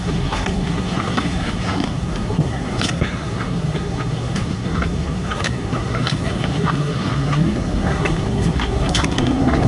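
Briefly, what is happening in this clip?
Close-up chewing and wet mouth sounds of a person eating animal-style fries, with many scattered sharp clicks and smacks, over a low steady hum.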